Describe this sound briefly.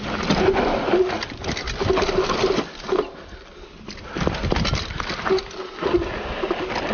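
Mountain bike descending a rough dirt-and-rock trail: tyres rolling over dirt, roots and stones, with the bike rattling and knocking over bumps and wind rushing over the camera microphone.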